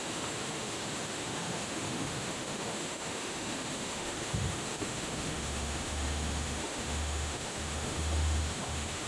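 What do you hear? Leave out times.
Steady rush of muddy floodwater flowing fast past a dirt bank.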